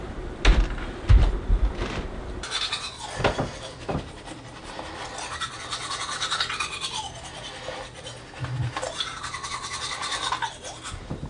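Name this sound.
toothbrush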